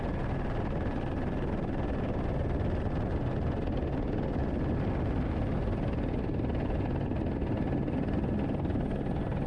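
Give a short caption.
Helicopter in steady flight, heard from inside its open-door cabin: loud, unbroken rotor and engine noise with a thin, steady high whine over it.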